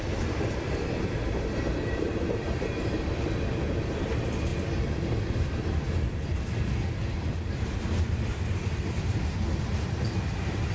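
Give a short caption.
Mixed freight train of boxcars, covered hoppers and tank cars rolling past: a steady rumble of steel wheels on the rails, with a continuous clickety-clack as the trucks cross rail joints.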